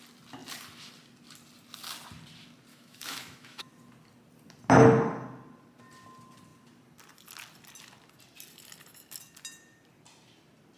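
Salad being made by hand: a knife cutting leafy greens on a wooden chopping board with short rustling strokes, and a loud knock with a brief ring about four and a half seconds in. Lighter clicks and patter follow as vegetables and seeds go into a ceramic bowl.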